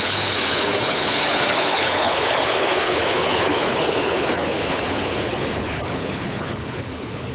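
Boeing 737 jet engines at takeoff power as the airliner lifts off and climbs past: a steady roar that swells to its loudest about three and a half seconds in and then slowly fades, with a high whine gliding slightly downward.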